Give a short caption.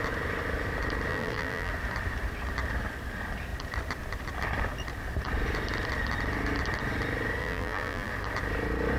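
Enduro motorcycle engine running steadily at low speed, with scattered clicks and rattles from the bike over rough snow.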